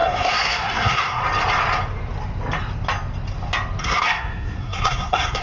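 Bursts of metallic clinking and rattling, a few seconds apart, over a steady low rumble.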